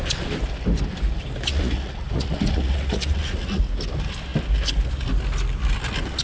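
A rope hauled hand over hand over a boat's gunwale, bringing up a lobster hoop net, with scattered short knocks and scrapes from the handling. Under it, a steady low rumble of wind on the microphone.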